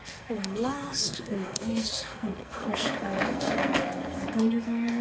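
A person's voice talking quietly and indistinctly, with rustling handling noise about two and a half seconds in.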